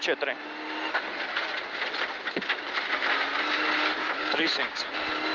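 Rally car engine running at speed over a gravel stage, heard from inside the cabin with steady gravel and road noise.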